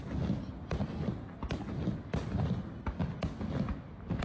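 Aerial fireworks display bursting: a dozen or so sharp bangs at uneven intervals, with a low rumble between them.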